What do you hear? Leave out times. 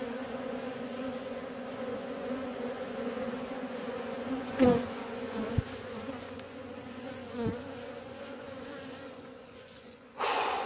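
Honeybees buzzing in a steady hum around a comb cut from a wild colony, with a few soft knocks from the comb being handled.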